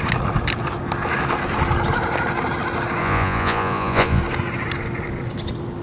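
Toy RC car's small electric motor and gears running, with its wheels on rough concrete. It swells about halfway through and fades near the end, with a few scattered ticks.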